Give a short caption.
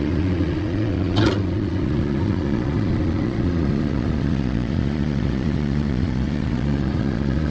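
Kubota turbo diesel engine of a Takeuchi TL8 track loader running.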